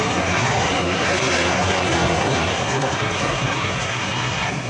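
A steady engine drone with a low, even hum.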